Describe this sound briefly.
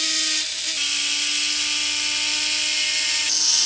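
High-speed handheld rotary tool whining as small cutting discs and a wire wheel grind the rusty steel parts of an old boxlock pistol, with a hiss of grinding. The pitch sags and recovers as the disc bears on the metal, and jumps abruptly several times.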